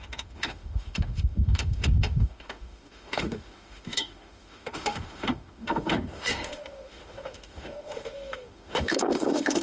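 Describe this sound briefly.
Hand tools and steel suspension and brake parts clinking and knocking at a car's bare rear wheel hub, in scattered clicks and knocks.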